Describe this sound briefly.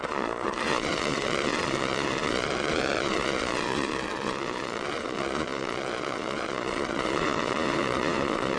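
Rocket motor of an RS-22 (SS-24 Scalpel) ballistic missile firing at launch and during the climb: a steady rushing roar with a wavering, phasing quality. It starts abruptly at ignition and grows slightly louder.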